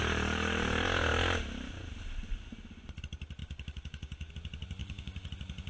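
ATV engine revving hard as the quad ploughs through a mud hole, with mud and water splashing, cutting off abruptly about a second in. Then another off-road vehicle's engine is heard at low revs with an even pulsing beat as it comes up the trail.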